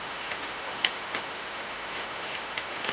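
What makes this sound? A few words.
Allen key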